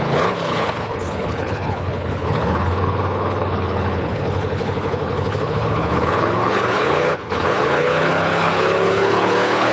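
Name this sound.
truck engine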